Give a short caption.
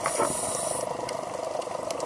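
Scuba regulator breathing underwater.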